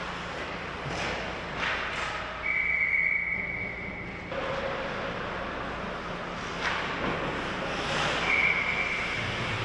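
Ice hockey play close to the goal: skate blades scraping and carving on the ice, with several sharp knocks of sticks and puck, over a steady rink noise. A high steady squeal sounds twice, about three seconds in and again near the end.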